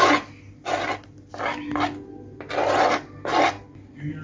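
Knife blade scraping across a cutting board, pushing diced tomatoes into a dish: a series of about six short, irregular scrapes.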